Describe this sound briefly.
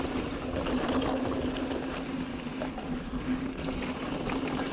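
2021 Giant Trance X mountain bike rolling fast down a dirt trail: tyres rumbling and crunching on loose dirt, with frequent rattles and knocks from the bike over bumps and a steady buzz from the rear hub as it coasts.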